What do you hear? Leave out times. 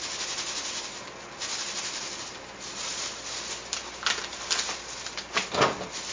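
Plastic bags crinkling and rustling: chicken tenders shaken in a thin plastic bag to coat them in potato starch.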